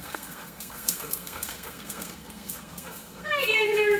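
Dog whining: a single high whine that slides down in pitch near the end, after a mostly quiet stretch.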